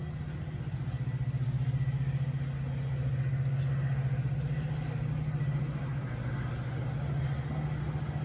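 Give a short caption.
Metra bilevel push-pull commuter train pulling out and rolling past, its wheels clacking on the rails over the steady low drone of its F40PH diesel locomotive.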